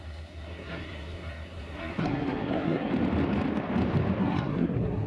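Thunder: a sudden loud clap about one and a half seconds in that rolls on as a heavy rumble, over the low steady drone of an idling diesel locomotive.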